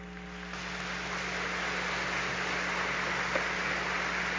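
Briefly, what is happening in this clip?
Steady electrical mains hum.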